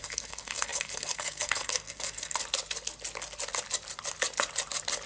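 Wire whisk beating eggs and sugar in a glass bowl. The whisk's wires click against the glass in a quick, even rhythm.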